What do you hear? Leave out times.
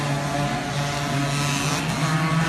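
Several 50cc two-stroke youth motocross bikes race around the dirt track, their engines revving up and down with the throttle.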